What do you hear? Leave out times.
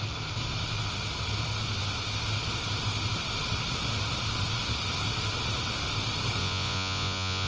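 A car driving at a steady speed: an even low drone with a constant hiss of tyre and road noise over it.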